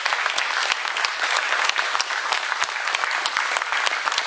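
An audience applauding, many hands clapping together.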